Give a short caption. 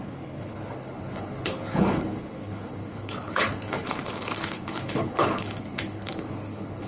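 Sequined fabric crinkling and clicking as it is handled, with scattered sharp clicks.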